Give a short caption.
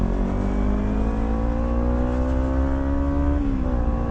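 Kawasaki Ninja 300 parallel-twin engine pulling away under throttle.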